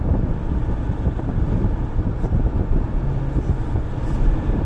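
Steady road and wind noise of a moving car, heard from inside, as an even low rumble.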